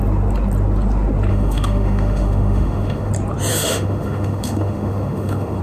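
A person chewing a mouthful of kimchi and noodles, faint and close, with small mouth and fork clicks and one short hissing burst about four seconds in. A low steady hum underneath stops about halfway through.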